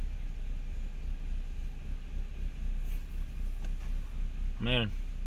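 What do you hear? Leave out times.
Toyota Corolla 1.8 L four-cylinder (1ZZ-FE) engine idling rough with a low, uneven rumble; it is misfiring on all four cylinders.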